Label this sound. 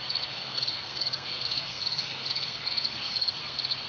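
animal call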